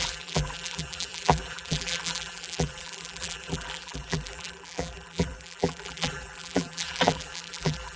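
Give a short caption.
Wooden spoon stirring curry in a steaming stainless steel stockpot, knocking repeatedly against the pot, over a steady hiss from the hot, sizzling liquid.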